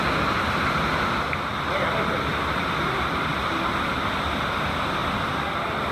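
Steady, muffled rush of moving water heard with the camera submerged in an aquarium tank.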